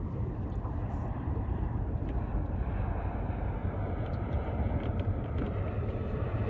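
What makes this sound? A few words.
ambient rumble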